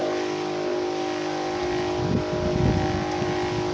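Electric motor-driven crop sprayer running with a steady, even hum while it sprays. From about halfway in, irregular low rumbling bursts come in on the microphone and grow louder.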